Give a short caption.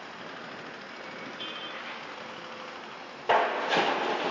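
Volvo EC300 excavator dumping a bucket of demolition rubble into a tipper truck's steel body.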